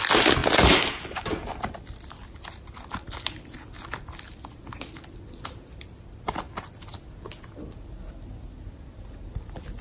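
Plastic piping bag crinkling as hands squeeze it, loudest in the first second, followed by scattered faint crinkles and small ticks.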